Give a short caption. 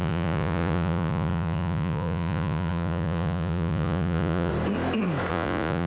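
Motorcycle engine running steadily while riding along a road, under a steady hiss.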